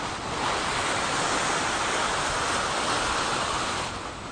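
Surf washing on the shore, a rushing noise that swells about half a second in and eases off near the end.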